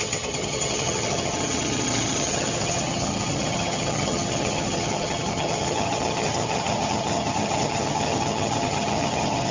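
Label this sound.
racing engine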